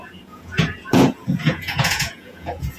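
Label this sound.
objects handled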